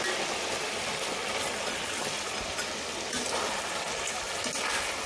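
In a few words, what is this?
frying pan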